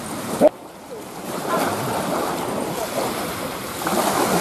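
Outdoor wind and small waves on a sandy shore, a steady noise that grows a little louder near the end, after a short sharp sound just under half a second in.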